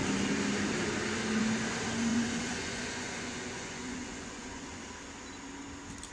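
Electric multiple unit passing and running away, with a steady hum and rolling noise that fade gradually as it recedes.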